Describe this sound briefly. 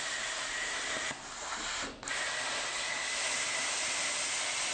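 Handheld plasma cutter cutting a rolled thin-gauge steel tube: a loud, steady hiss of air and arc with a high whine that rises slightly in pitch.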